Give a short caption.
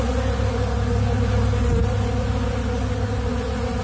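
Many honeybees buzzing steadily as they fly around and feed at an open pollen feeder.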